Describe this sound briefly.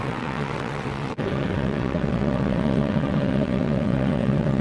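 Marine diesel engines droning steadily, with a low, even hum.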